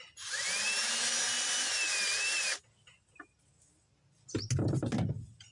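Cordless drill running for about two seconds, its motor whine rising as it spins up and then holding steady, driving a screw into the car's interior panel. Near the end comes a brief clattering knock.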